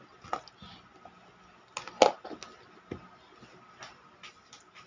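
A few light, scattered clicks and taps, with one sharper tap a little over two seconds in, over a faint steady hum.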